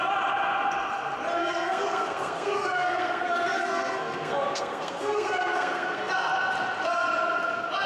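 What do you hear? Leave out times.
Futsal players shouting and calling to each other, echoing in a large sports hall, with several sharp thuds of the ball being kicked.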